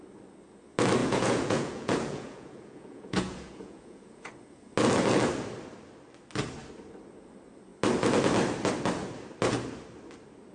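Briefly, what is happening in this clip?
A 90-shot W-shaped fireworks cake firing.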